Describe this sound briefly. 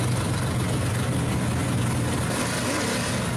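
Drag-race Chevy Camaro engines idling at the starting line, a steady low drone.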